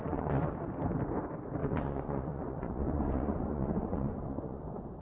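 A deep, continuous rumbling boom that slowly fades, with a few sharp cracks in it about half a second and two seconds in.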